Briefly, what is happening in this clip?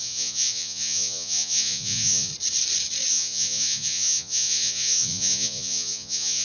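Two blue SG90-type micro servo motors whirring and chattering with rapid gear clicks as they turn, following the tilt of an MPU6050 motion sensor.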